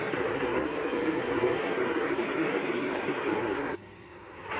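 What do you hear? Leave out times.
Steady hiss of a NSW 38 class steam locomotive simmering at rest.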